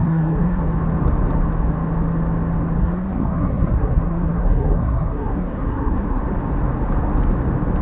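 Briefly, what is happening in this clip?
Car engine and tyre noise heard from inside the cabin while driving. The low engine hum climbs slowly.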